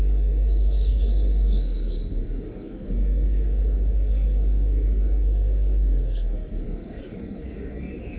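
Wind rumbling on the microphone in two long gusts that die down near the end, with birds chirping twice.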